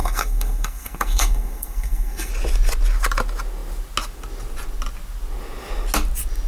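A thick tarot deck being shuffled by hand and a card laid on the table: irregular dry clicks and slaps of card stock, the sharpest a little under one and a half seconds in and another near the end, over a steady low hum.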